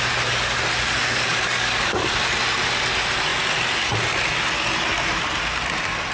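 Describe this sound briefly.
H0 model diesel locomotive (Fleischmann BR 221, DC analog) running on the layout track: a steady whirring hiss of motor and wheels over a low hum.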